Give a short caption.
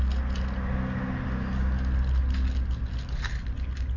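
Cats eating dry kibble from bowls: irregular sharp crunches as they chew, over a low steady rumble.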